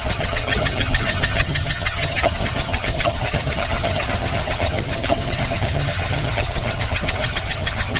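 Vintage single-cylinder stationary engine running steadily: an even low beat of about three strokes a second, with a fast mechanical clatter over it.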